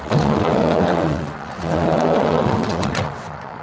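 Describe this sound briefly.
A brief swish.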